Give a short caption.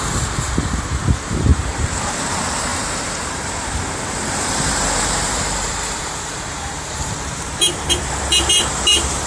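Road traffic passing.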